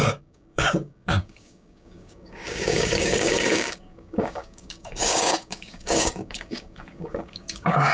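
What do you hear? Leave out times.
Close-miked eating sounds.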